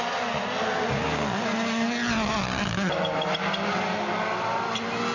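WRC Rally1 cars' turbocharged 1.6-litre four-cylinder engines revving hard and shifting, pitch rising and falling as the cars pass one after another, with a burst of loud hiss about two seconds in.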